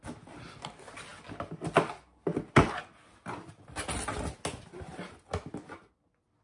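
Cardboard shipping box being handled and torn open: irregular rustling, scraping and tearing of cardboard and packing tape, with one sharp snap about two and a half seconds in. The sound cuts out completely for about half a second near the end.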